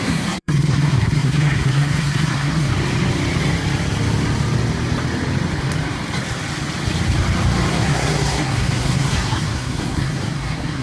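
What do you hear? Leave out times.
A steady low engine hum over outdoor background noise.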